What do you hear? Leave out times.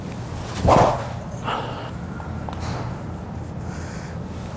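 Two full-speed swings of a weighted SuperSpeed Golf speed-training stick (the heavy stick), each a short swish through the air.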